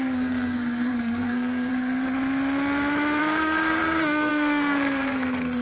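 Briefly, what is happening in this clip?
Racing motorcycle's engine heard onboard at high revs through long corners.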